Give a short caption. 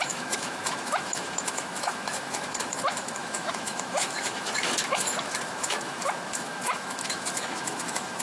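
Red-legged partridges pecking pellet feed from a bowl: quick, irregular small taps and clicks.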